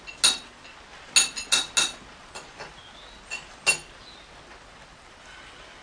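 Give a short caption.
Sharp metal-on-metal clinks and taps of steel tools and parts on a metal lathe's carriage and tool post, during setup for thread cutting.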